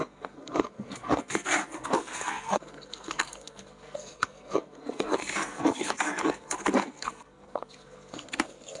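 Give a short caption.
Close-miked crunching and chewing of matcha-dusted shaved ice, in repeated bursts of crackling, with a metal spoon scraping and clinking against a stainless steel bowl.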